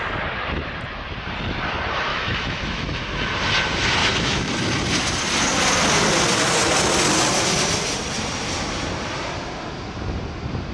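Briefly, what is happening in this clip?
Jet airliner engine noise: an Airbus A320-200's twin jet engines running steadily at high power as it moves off along the runway.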